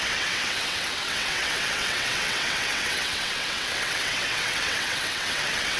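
Angle grinder cutting through metal on a heat pump's coil end, running steadily and loud under load.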